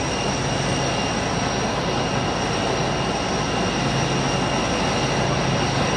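Steady airfield din: a constant rushing roar with a thin high-pitched whine held at one pitch, typical of jet aircraft engines running on the apron.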